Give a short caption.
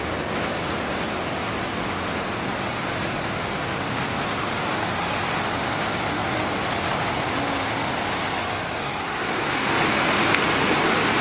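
Waterfall.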